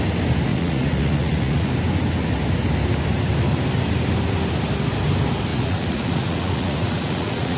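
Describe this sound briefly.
Steady low rumble of distant city road traffic, an even wash of noise with no distinct events.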